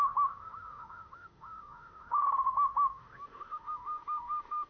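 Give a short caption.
Local zebra dove (perkutut) cooing.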